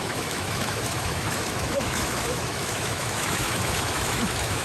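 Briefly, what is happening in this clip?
Steady rush of flowing water, with two sharp knocks.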